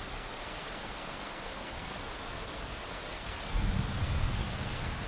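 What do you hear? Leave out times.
Steady rain.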